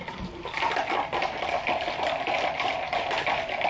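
Liquid poured over ice into a cup, a steady pour starting about a second in and running on for several seconds.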